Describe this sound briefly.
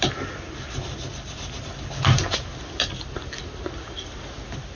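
Metal tools scraping and rubbing under a scooter's rubber handlebar grip as it is twisted and pried loose from the bar.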